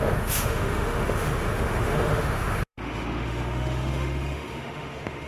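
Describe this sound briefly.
Heavy diesel engine of earth-moving machinery working.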